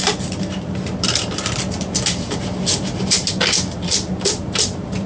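A rolled paper poster being handled while a rubber band is worked back around it: irregular short rustles and crackles of stiff paper.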